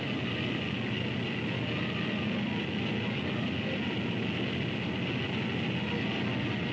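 Engines of a Convair B-36 bomber running on the ground, a steady drone that holds even with no change in pitch or level.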